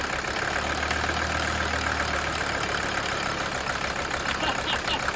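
Mercedes OM617 five-cylinder turbo diesel idling with a steady, even low pulse. Its drone swells for a couple of seconds about a second in.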